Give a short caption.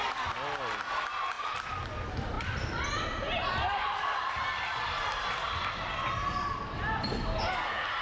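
Girls' basketball game in a large gym: the ball bouncing on the hardwood court, shoes squeaking, and players and spectators shouting.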